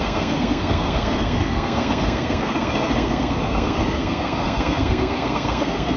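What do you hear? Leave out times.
Freight work train of empty Chiki flatcars running through a station at speed: steel wheels rolling and clattering on the rails, with a steady high ringing over the rumble.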